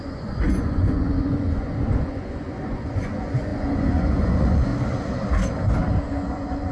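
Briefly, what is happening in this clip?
Bombardier Flexity 2 tram passing close by on street track. The rumble of its wheels on the rails grows louder as it nears and passes.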